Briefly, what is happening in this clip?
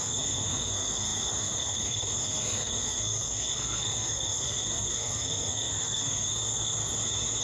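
Steady high-pitched insect chorus.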